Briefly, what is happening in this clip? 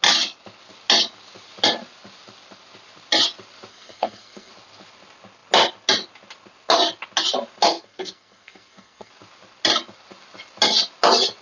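Metal spatula clinking and scraping against a wok while stirring shallots frying in oil, in bursts of several sharp strokes with short pauses between. A faint sizzle of the frying oil lies underneath.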